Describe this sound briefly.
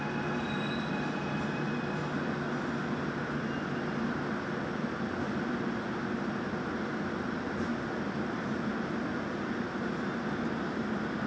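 Gwangju Metro Line 1 subway train, heard from inside the car, running through a station stop with a steady rumble and a few steady tones.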